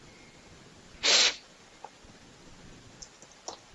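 A person's single short, sharp breath noise about a second in, the loudest sound here, followed by a few faint computer keyboard clicks.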